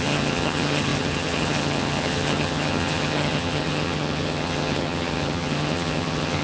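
A fishing work boat's engine running steadily under way, with the rush of its churning wake and wind.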